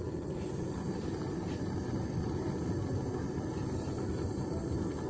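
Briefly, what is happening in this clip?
Handheld gas torch burning LPG fed by hose from a 3 kg cylinder: a steady rushing flame noise that holds at an even level.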